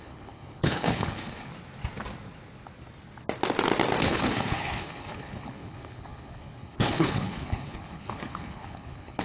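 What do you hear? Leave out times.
Aerial fireworks display.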